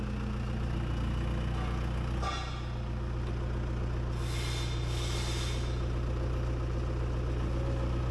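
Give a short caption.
John Deere crawler dozer's diesel engine, just started and running steadily, heard from the operator's seat.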